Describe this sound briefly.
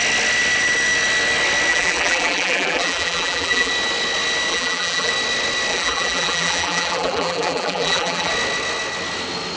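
Large bandsaw running and cutting through a thick Douglas fir frame timber.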